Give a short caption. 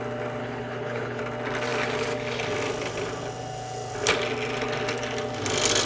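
Benchtop drill press running with a steady motor hum while a Forstner bit drills holes through PVC pipe.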